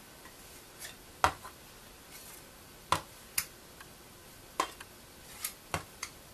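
Scattered sharp clicks and knocks, about nine in all at irregular gaps of roughly a second, from a chocolate mold and scraper being handled and set down on a work surface.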